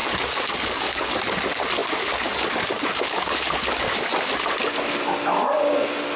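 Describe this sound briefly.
Water sloshing and splashing hard and without a break as a dog thrashes about in a plastic storage tub of water.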